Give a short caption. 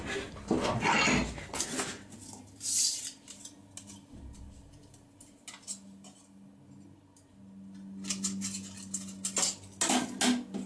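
Small metal parts clicking and clinking as a lock cylinder and its keys are handled.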